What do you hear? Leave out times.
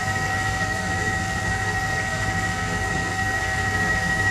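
Steady helicopter cabin noise: a constant high whine over a low hum, unchanging.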